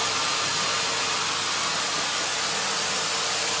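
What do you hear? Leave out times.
Numatic tub vacuum cleaner running steadily.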